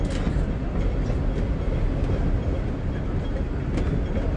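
Hong Kong double-deck electric tram running along its street rails: a steady low rumble with scattered sharp clicks and rattles.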